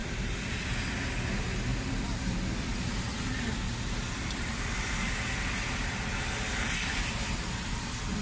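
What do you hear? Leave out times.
Steady cabin noise of a stationary car: the engine idling as a low rumble under a hiss of light rain on the windshield and roof.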